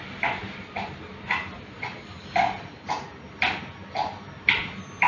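Water dripping from a tap into a full bucket of water: a steady run of pitched plinks, about two drops a second.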